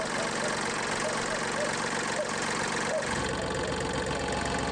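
Yanmar FX175 mini tractor's diesel engine idling steadily just after being started. A little over three seconds in, its low note shifts and gets heavier.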